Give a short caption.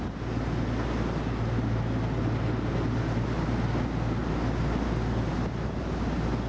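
Diesel engine of a motor cargo barge running steadily under way, a constant low drone, with churning propeller wash and wind buffeting the microphone.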